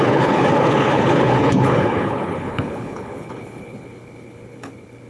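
Dynotrap XL insect trap's fan running with a steady whir, switched off with a click about one and a half seconds in. The fan then slowly winds down, fading over the next few seconds, with a couple of light ticks.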